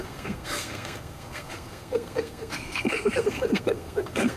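A man laughing quietly to himself: scattered breathy chuckles, then a quick run of short laughs, each dropping in pitch, about three seconds in.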